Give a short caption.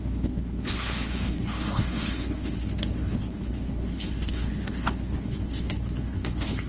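Hands drying the ice-maker line's fitting at a plastic push-pull shut-off valve with toilet paper, making soft rustles and small handling clicks over a steady low hum.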